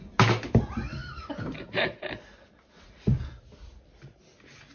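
A toddler's high-pitched squeals and babble, mixed with a few sharp knocks and thumps, the loudest about half a second in.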